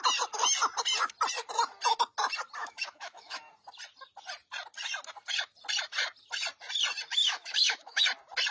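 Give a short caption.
Chukar partridge calling.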